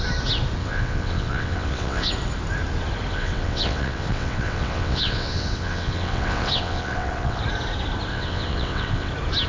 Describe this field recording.
This was recorded in peak summer season at a packed camping site. But it was also recorded during the early hours of the day, when most campers were still asleep. I used the internal XY mics on the Zoom H2N and a wind sock for this one.